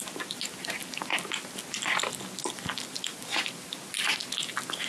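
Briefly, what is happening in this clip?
Six-week-old Bengal kitten chewing a raw pinkie mouse.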